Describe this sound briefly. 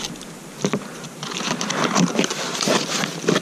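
Scissors cutting through packing tape along a cardboard box seam, with irregular sharp clicks and scrapes of the blades on the cardboard.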